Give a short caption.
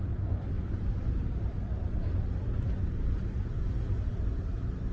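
Steady low hum of a docked passenger ferry's engine idling at the pier.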